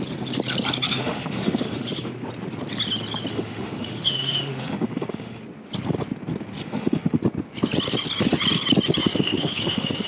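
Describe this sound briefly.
Bass boat running across choppy water, with its outboard motor humming steadily and the hull slapping on the waves, and wind on the microphone.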